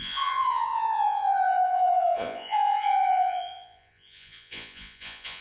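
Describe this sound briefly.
A foxhound howling: one long howl that slides down in pitch.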